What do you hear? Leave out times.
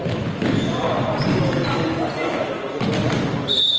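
Futsal game in a large sports hall: the ball thudding on the wooden floor, players calling out and footsteps, all with a hall echo. Several short high squeaks, typical of shoes on hardwood, come through at intervals.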